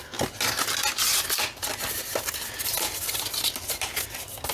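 Plastic Samsung clear standing phone case and its cardboard packaging being handled and packed away: a string of irregular clicks, taps and short rustles.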